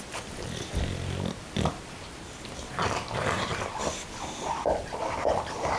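English bulldog gnawing and mouthing a rubber Kong toy, with noisy breathing through the chewing. A short low growl comes about a second in, and three short, sharp, louder sounds come in the last second and a half.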